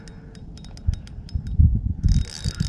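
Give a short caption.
Fishing reel being wound in while a hooked tailor is played on light gear: a rapid run of mechanical clicking and whirring from the reel, with low thumps scattered through.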